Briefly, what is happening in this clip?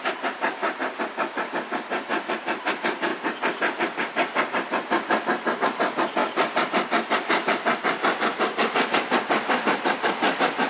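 Southern Railway S15 4-6-0 No.825 steam locomotive working hard, its chimney exhaust beating in a fast, steady rhythm that grows louder as it comes closer.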